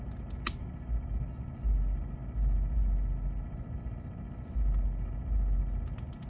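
A lighter being clicked to light a jar candle: two sharp clicks about a second apart near the start, then a few fainter clicks near the end, with low rumbling handling noise in between.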